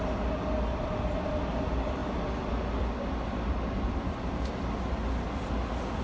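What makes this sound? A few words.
rumble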